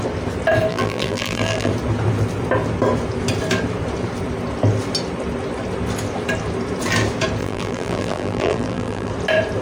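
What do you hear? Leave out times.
Steel ladle stirring and scooping thick meat curry in a clay pot, with liquid sloshing and scattered clicks and knocks of metal on earthenware.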